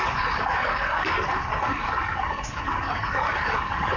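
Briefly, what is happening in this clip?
A scrapbook's paper page being turned and handled.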